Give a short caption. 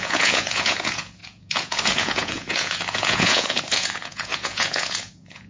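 Plastic snack packaging being handled and crinkled in irregular bursts: first an opened biscuit wrapper.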